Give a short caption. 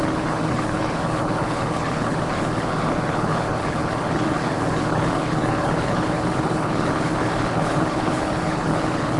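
Piston engine and propeller of a light high-wing aircraft running steadily in cruise, heard from inside the cabin.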